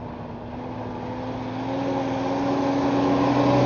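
A large bus's engine running as it approaches, growing steadily louder and rising slightly in pitch until it passes close by near the end.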